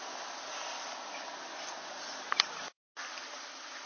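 A steady buzz like flying insects, broken by two sharp clicks about two and a half seconds in. Just after the clicks the sound cuts out completely for a moment, then resumes.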